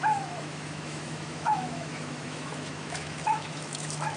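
A dog whimpering: four short whines that slide down in pitch, spaced one to two seconds apart, over a steady low hum.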